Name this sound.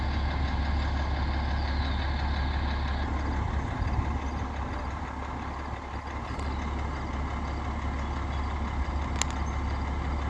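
truck engine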